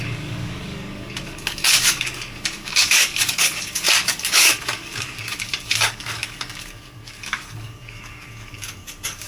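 Gift wrapping paper being torn and crumpled in a series of short rips, followed by softer rustling as a cardboard box is handled and its tape picked open.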